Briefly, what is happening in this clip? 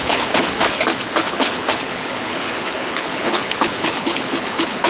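A large round paintbrush punching paint onto a fascia board in quick dabbing strokes.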